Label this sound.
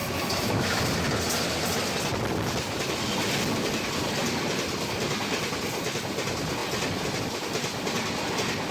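passing train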